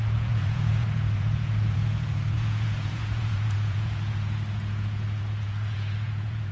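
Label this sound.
engine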